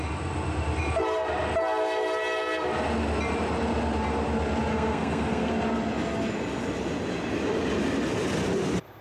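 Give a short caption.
EMD diesel locomotive approaching with its engine running under heavy rail noise. It sounds a multi-note air horn several times, with two long blasts early on and later a long, long, short, long sequence, the grade-crossing signal.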